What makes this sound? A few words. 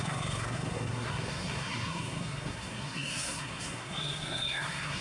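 vehicle engine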